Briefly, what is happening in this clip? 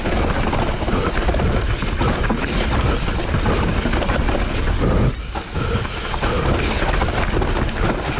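Mountain bike descending a dirt singletrack at speed: tyres rolling over dirt and roots, with a continuous dense rattle and clatter from the bike's chain and frame over the bumps, and a low rush of wind on the microphone.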